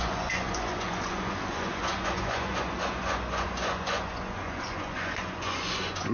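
Small crackly clicks and rustles of a toasted, grill-pressed wrap being handled on a plate and bitten, over a low steady hum, with a brief murmur from the eater near the end.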